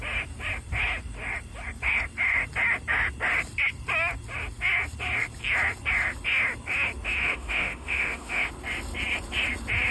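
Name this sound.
animal call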